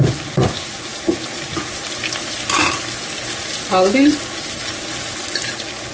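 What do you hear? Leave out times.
Chopped onion, tomato and green chilli sizzling steadily in butter and oil in a frying pan.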